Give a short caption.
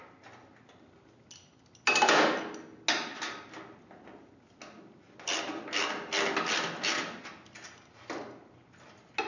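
Hand ratchet clicking in repeated runs of quick strokes as bolts are turned in and tightened.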